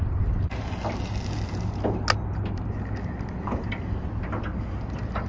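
Steady low rumble of open-water ambience with light water lapping against the boat, and one sharp click about two seconds in.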